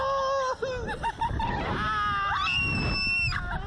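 Two riders on a slingshot ride screaming and laughing as they are flung through the air. There is a long held scream at the start, a rising one about two seconds in, and a very high shriek near three seconds. A steady low rush of wind runs over the microphone underneath.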